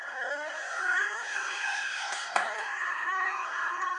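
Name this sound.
siren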